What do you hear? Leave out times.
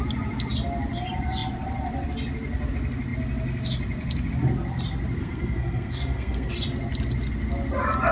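Water splashing and dripping as hands wash and handle freshly caught swamp eels in a plastic basin.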